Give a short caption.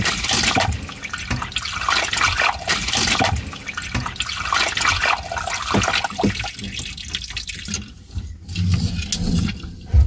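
Seawater spurting and splashing in through a 10 mm hole drilled through a boat's hull below the waterline.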